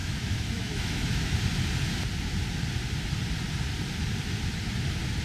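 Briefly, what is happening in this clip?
Steady rushing noise of several waterfalls pouring into a pool, with a heavy low rumble.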